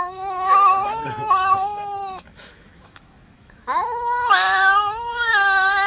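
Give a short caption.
Domestic cat yowling: two long, loud calls.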